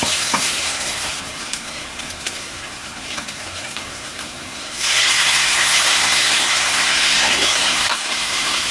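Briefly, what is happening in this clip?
Kimchi fried rice with Spam sizzling in a frying pan over a gas flame while a wooden spatula stirs and scrapes it, with scattered knocks of the spatula against the pan.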